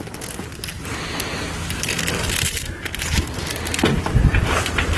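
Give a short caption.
Steel chain clinking and rattling, with scattered sharp metal knocks as the chain is worked under load to drag a steel trailer-frame bridge. A faint steady low hum runs underneath.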